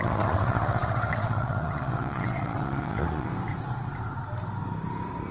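A motor vehicle's engine running close by with a rough, fast-pulsing low rumble, slowly fading as it moves off.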